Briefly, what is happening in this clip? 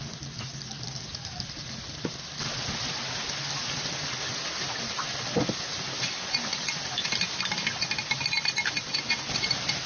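Blended chili and shallot spice paste sizzling in hot oil in a nonstick wok as it is stirred with a plastic spatula, a steady frying hiss.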